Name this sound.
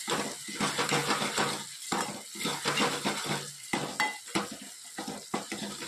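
spoon in pot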